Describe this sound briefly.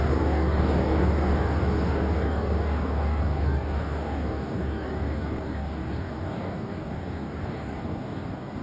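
Kubota combine harvester running as it cuts and threshes rice, a steady drone of engine and machinery.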